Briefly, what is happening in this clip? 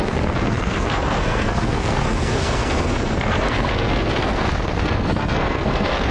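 Steady wind rushing over a motorcycle rider's microphone while riding, a dense, even noise strongest in the low end.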